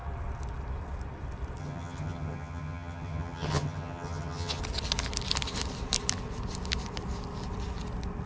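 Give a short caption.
Steady wind rumble on the microphone.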